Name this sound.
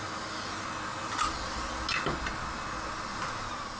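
fan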